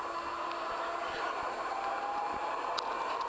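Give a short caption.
A moving train, picked up through a piezo contact microphone on the surface of a jackfruit riding on the seat.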